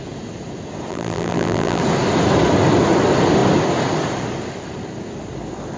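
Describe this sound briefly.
Small ocean waves breaking and washing up a pebbly beach.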